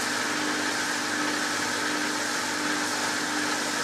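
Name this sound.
washing machine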